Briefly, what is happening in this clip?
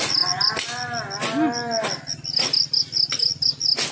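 Crickets chirring steadily in a high pulsing trill.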